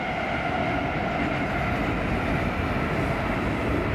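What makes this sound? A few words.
freight train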